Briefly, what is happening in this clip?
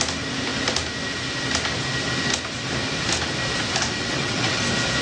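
Aker Solutions tunnelling machine's rotating cutter head grinding into a rock face.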